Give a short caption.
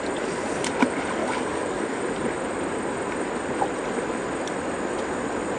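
Shallow stream water running steadily, with a few small splashes and ticks as hands move through the water and weeds.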